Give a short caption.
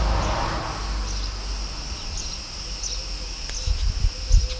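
Steady high-pitched drone of insects.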